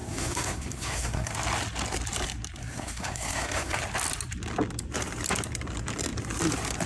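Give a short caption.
Clear plastic wrapping crinkling and tearing as it is cut with a knife and pulled off a car bumper, with irregular crackles and sharp rips throughout.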